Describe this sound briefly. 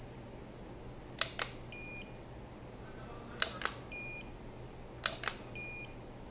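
Handheld non-contact infrared thermometer taking repeated readings: a sharp plastic click from the trigger.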